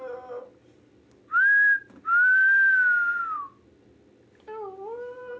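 A person whistling by mouth: a short note, then a longer held note that falls off in pitch at its end. A child's high voice sounds briefly at the start and again near the end.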